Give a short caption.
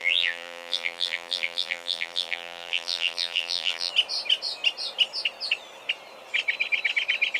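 Northern mockingbird singing: a long, varied run of chirps and whistled notes, each phrase repeated several times before it switches to another.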